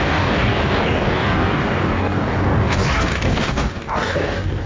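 Motorcycle at speed with heavy wind rush over the camera and the engine running underneath. About three seconds in the bike crashes: a burst of knocks and clattering impacts as it goes down and the camera tumbles.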